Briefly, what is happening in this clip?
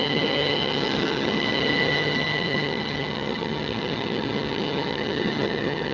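Class 375 Electrostar electric multiple unit pulling away and accelerating past, with a rising whine from its traction equipment and steady high-pitched tones over the running noise of the wheels.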